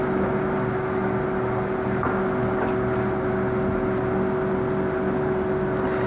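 Steady background hum with two faint steady tones and a light hiss, broken once by a short click about two seconds in.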